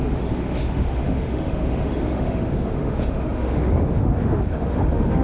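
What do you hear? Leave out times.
Road and engine noise inside a moving vehicle's cab: a steady low rumble.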